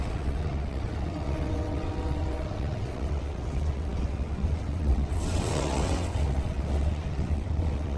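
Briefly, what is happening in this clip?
Union Pacific freight train of autorack cars rolling past close by: a steady low rumble of wheels on rail.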